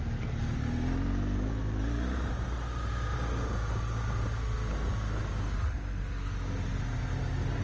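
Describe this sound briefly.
Motorcycle engine running while riding a dirt trail, with a heavy low rumble.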